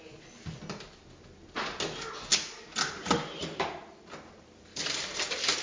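Rummaging through an open refrigerator: containers and items on the shelves knock and click irregularly. From about four and a half seconds in, the plastic wrapping of a cheese package crinkles as it is handled.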